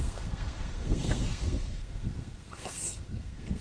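Wind buffeting the microphone on an open boat, a steady low rumble, with a few short, high, rising-and-falling whistles over it.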